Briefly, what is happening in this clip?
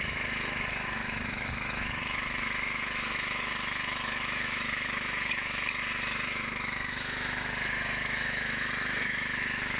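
1976 Hayterette rotary lawnmower's 3.5 hp Briggs & Stratton air-cooled side-valve single-cylinder engine running at a steady speed while mowing grass.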